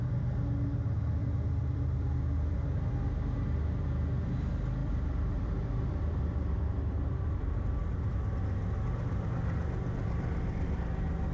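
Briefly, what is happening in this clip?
A diesel-led intermodal freight train headed by BNSF GE ES44C4 locomotives runs past, giving a loud, steady low rumble with a hum of engine tones.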